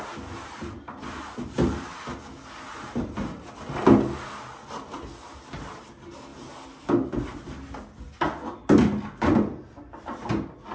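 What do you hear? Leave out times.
Water from a garden hose spraying and splashing onto a plastic cutlery-drawer insert as it is rinsed.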